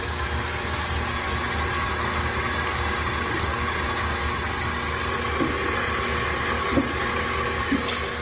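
Electric mixer running steadily, beating the wet cookie-dough ingredients in a bowl, with a few light knocks; it drops in level near the end.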